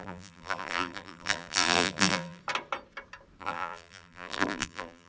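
Irregular clicking and clanking of trailer hardware being handled, a ratchet tie-down strap and the steel mesh trailer gate. It comes as a string of sharp clicks with a denser clatter about two seconds in.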